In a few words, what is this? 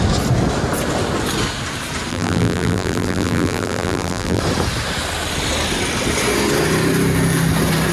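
car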